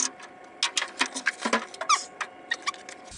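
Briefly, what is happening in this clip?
Steel truck door on a '48 Willys Overland being swung and handled during a test fit.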